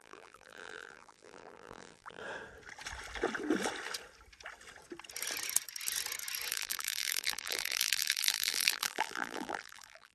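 Water splashing and trickling. It is quieter in the first half, fuller and louder from about halfway through, and falls away shortly before the end.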